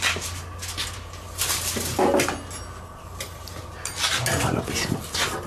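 Metal grill tools clinking and clattering as a stainless spatula is picked up, with one sharp clank about two seconds in, then crinkling of aluminium foil and paper being handled.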